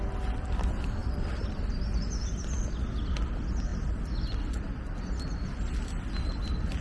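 Outdoor ambience: a steady low rumble with a few faint high bird chirps about two to four seconds in.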